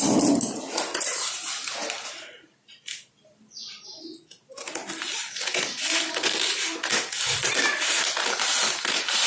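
Scissors cutting a curved line through folded newspaper: a quick, irregular run of snips begins about four and a half seconds in, after paper being handled and a short pause.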